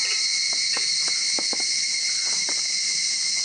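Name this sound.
frying garlic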